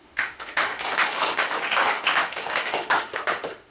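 Audience applauding, starting about half a second in and dying away near the end.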